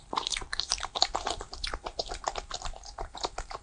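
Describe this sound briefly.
Close-miked eating of a flaky black sesame mochi pastry roll: biting, crisp crunching and wet chewing.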